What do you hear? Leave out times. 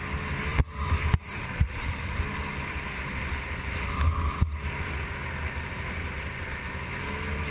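Racing outboard motor of a stock hydroplane running at racing speed, heard from on board with water rushing under the hull.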